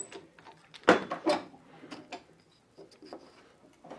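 Knocks and clicks of a metal doweling jig being handled: it is taken off a wooden workpiece and set down on the workbench. A sharp knock comes about a second in and another half a second later, followed by lighter taps.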